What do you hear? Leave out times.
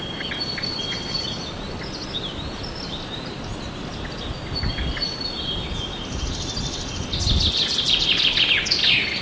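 Bald eagle calling from the nest.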